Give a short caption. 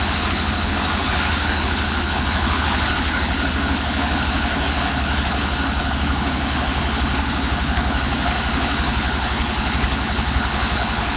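Band sawmill running steadily, its motor humming with an even low pulse.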